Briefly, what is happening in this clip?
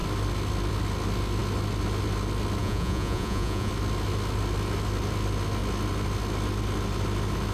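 Residential R-410A air-conditioner condensing unit running: a steady low hum from the compressor with the condenser fan's noise over it, unchanging throughout.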